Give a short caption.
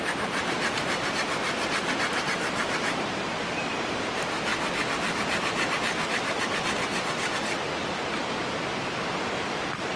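Fixed-blade knife scraping and shaving a stick of firewood in quick repeated strokes.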